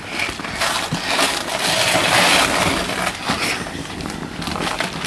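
Gift-wrapping paper crinkling and rustling as a present is unwrapped, a run of crackly rustles loudest about two to three seconds in.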